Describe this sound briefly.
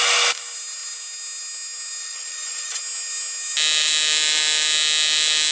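AC TIG welding arc on aluminum plate from a PrimeWeld TIG 325X, a steady electric buzz whose tone shifts abruptly several times.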